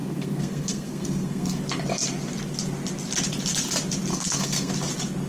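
Clear plastic candy bag of sour gummies crinkling as it is handled, in short irregular rustles several times, over a steady low hum.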